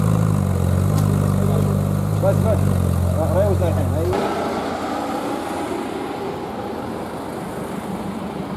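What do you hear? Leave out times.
Ferrari 458 Spider's flat-plane V8 idling at the kerb, with a few brief rises in engine speed.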